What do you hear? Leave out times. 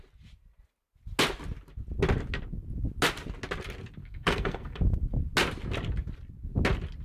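Wooden fence boards cracking and splintering under repeated heavy stamps from a boot.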